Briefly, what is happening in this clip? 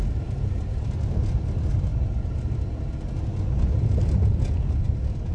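Steady low rumble of a moving vehicle's engine and tyres, heard from inside as it drives a rough, poorly surfaced village road.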